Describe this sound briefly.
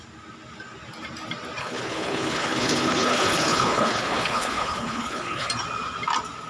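Scattered light metallic clicks and clinks of a combination wrench working a bolt on a motorcycle cylinder head.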